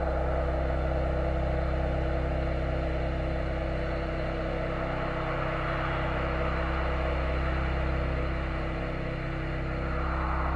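Dark, sustained low drone from a horror film soundtrack: steady deep tones under a hissing, rumbling wash. It dips briefly near the end, then swells again.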